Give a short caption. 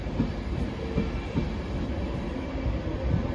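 LNER InterCity 225 train, led by its driving van trailer, with its Mk4 coaches rolling past close by and the wheels rumbling over the rails.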